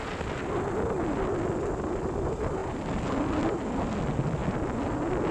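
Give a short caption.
Motorcycle engine running while being ridden slowly, its pitch wavering up and down, with wind rumble on the microphone.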